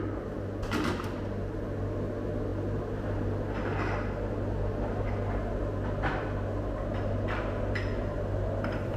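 Steady low machine hum with scattered knocks and clinks of stone dizi jars on a stainless-steel trolley.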